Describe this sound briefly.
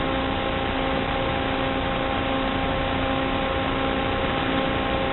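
A steady electrical buzzing hum over an even hiss, unchanging throughout. This is the noise on the audio channel of an analog FPV video link as recorded by the goggle DVR, not the sound of the quadcopter's motors.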